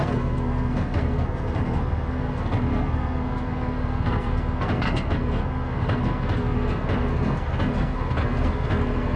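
Heavy wrecker's engine idling steadily, with scattered light metal clinks and knocks from the underlift and wheel cradles being set under a truck's front wheels.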